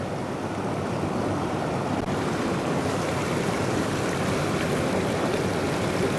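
Steady rush of a small mountain stream spilling over a log step in shallow white-water cascades.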